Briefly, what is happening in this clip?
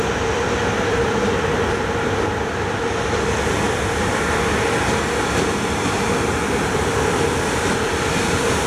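CFR electric locomotive with its train running, a steady rumble with a constant hum over it.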